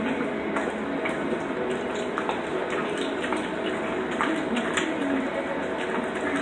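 Jack Russell terrier chewing a raw Cornish hen back: wet, squelching chews with irregular sharp clicks.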